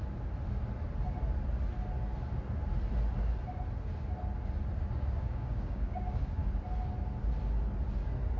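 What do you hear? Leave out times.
Ocean Express funicular car running uphill through its tunnel, heard from inside the cabin as a steady low rumble.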